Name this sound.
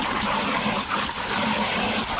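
hose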